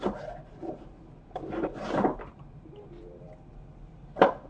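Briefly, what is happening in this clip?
Trading cards and card holders being handled on a tabletop.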